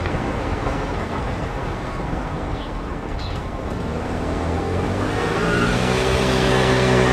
Berlin: Vermessungspunkt Maybachufer / Bürknerstraße - Klangvermessung Kreuzkölln ::: 10.08.2010 ::: 09:07